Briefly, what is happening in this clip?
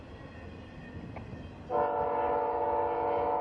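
Double-stack intermodal freight train rolling past with a steady rumble.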